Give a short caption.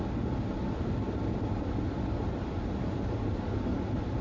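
Steady mechanical hum and rushing noise, even in level throughout, with a faint steady tone running through it.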